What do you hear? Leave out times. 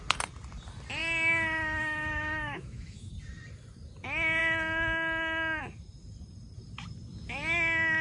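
Stray tortoiseshell cat meowing repeatedly.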